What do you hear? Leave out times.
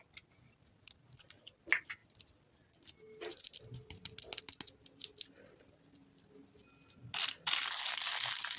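Crinkling and tearing of plastic candy packaging as Toybox lollipop capsules are opened and a lollipop is unwrapped, with small clicks from the plastic shells.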